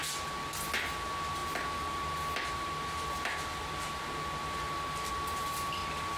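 Kitchen knife chopping hot dogs on a plastic cutting board: five sharp knocks a little under a second apart, then the pieces slid off the board into a glass baking dish near the end. A steady hum with a thin high whine runs underneath.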